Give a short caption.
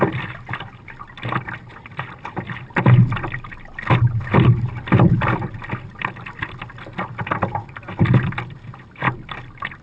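Water splashing and slapping against the nose of a Nidecker stand-up paddleboard as it is paddled along.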